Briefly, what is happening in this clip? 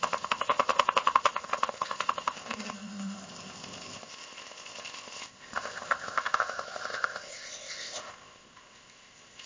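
A stiff hand brush scrubbing a wet steel axe head on a wooden table, in runs of rapid back-and-forth strokes, cleaning off rust and grime.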